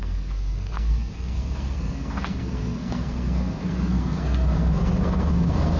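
A motor vehicle's engine running nearby as a steady low rumble, growing louder over the last couple of seconds, with a few faint ticks.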